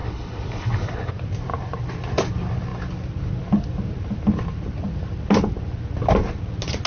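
Cardboard cake box being handled and pushed open: light rubs and taps, then a sharp knock about five and a half seconds in and a quick clatter of knocks near the end.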